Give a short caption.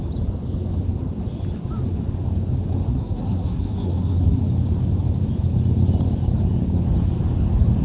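Open-air lakeside ambience: a steady low rumble that grows slowly louder.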